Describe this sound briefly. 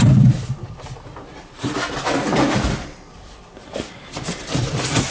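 Handling noises from the monitor stand being worked by hand: scattered clicks.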